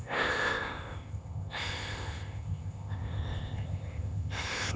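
A hiker breathing hard on a steep climb: three long breaths, about a second and a half apart, over a steady low rumble, with a thump at the very end.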